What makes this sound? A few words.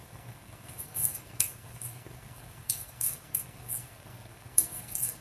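knitting needles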